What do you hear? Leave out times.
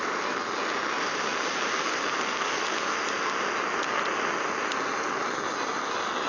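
Handheld gas torch flame hissing steadily as it caramelises granulated sugar on top of a crème brûlée, with a few faint ticks.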